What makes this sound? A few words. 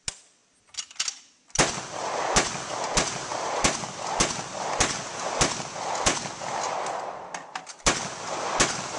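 repeating gun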